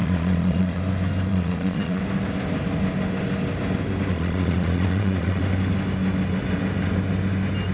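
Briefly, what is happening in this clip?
Kubota DC-70 Plus rice combine harvester running while it cuts rice: a steady, loud diesel engine hum over the machine's broad mechanical noise.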